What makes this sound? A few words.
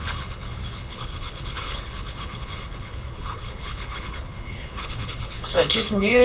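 paper rubbing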